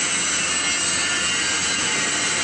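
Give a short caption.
Plastic screw conveyor running, its electric drive motor giving a steady machine whir with a few high steady tones.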